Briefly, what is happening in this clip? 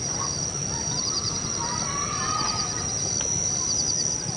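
Nature ambience of birds and insects.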